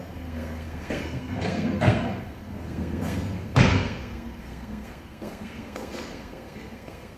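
A few scattered knocks and thumps, the loudest about three and a half seconds in, over a low rumble that fades out about halfway through.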